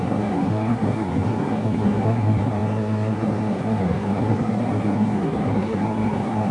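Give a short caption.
Steady machine hum: a low drone with a thin high whine over it, unchanging in level.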